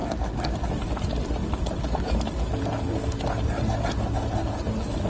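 Wire whisk stirring a pan of bubbling grits: a steady wet churning with scattered small clicks.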